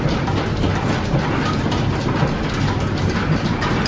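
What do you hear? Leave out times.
Line-shaft-driven engine lathe running while turning down a 4140 steel blank: a steady mechanical clatter with fast, dense ticking from the belts and gearing over a low hum.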